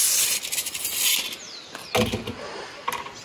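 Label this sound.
tape measure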